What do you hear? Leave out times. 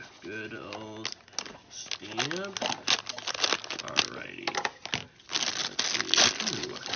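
Shiny plastic blind bag crinkling and crackling in the hands as it is squeezed and cut open with scissors, in many short irregular crackles.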